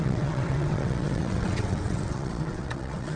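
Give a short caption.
Steady low background drone, with a few faint clicks as multimeter test leads and wires are handled on the bench.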